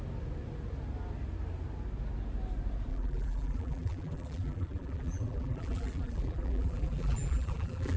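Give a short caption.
Volvo B7TL double-decker bus on the move, heard from the upper deck.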